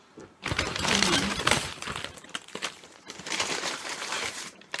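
Paper fast-food takeout bag and wrappers crinkling and rustling as items are pulled out, in two bouts: the louder one about a second in and another near four seconds.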